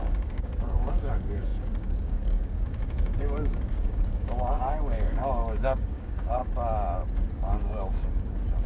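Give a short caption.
Steady low rumble of a Chevrolet pickup truck driving, heard inside the cab.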